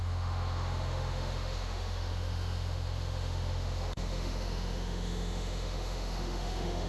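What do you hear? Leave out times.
Narrowboat's engine running steadily under way: a loud, even low drone, broken by a few sudden short gaps.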